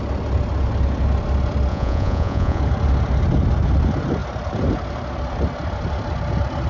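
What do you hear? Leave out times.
The Caterpillar diesel engine of a 1999 Kenworth tandem-axle truck idling, a steady low rumble with a few brief sharp ticks along the way.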